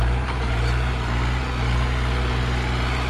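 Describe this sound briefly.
New Holland 5630 tractor's diesel engine running steadily under load while pulling a disc harrow through tilled soil.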